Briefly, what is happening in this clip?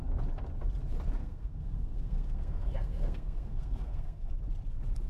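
In-cabin rumble of a 2023 Skoda Kodiaq SUV driving over a rough dirt track: a low, uneven noise from the tyres and suspension on the ground.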